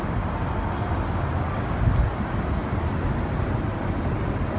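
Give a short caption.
Steady city traffic noise heard from high above a busy intersection.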